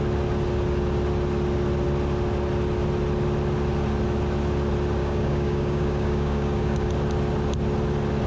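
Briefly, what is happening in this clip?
Cessna 172's piston engine and propeller droning steadily in flight, at an unchanging power setting.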